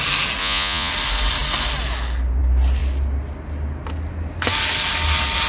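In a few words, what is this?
electric screwdriver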